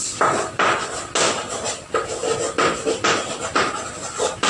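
Chalk writing on a blackboard: a run of short scratching and tapping strokes, about two a second, starting about half a second in.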